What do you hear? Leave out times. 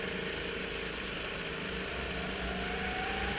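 Racing kart's petrol engine (Sodi RT8, single-cylinder four-stroke) heard onboard at racing speed, its pitch rising slowly along each straight and dropping into the corners several times over. Other karts' engines run close by.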